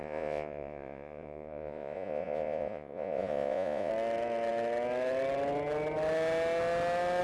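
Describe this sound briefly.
Vintage racing kart's two-stroke engine at full throttle, heard on board.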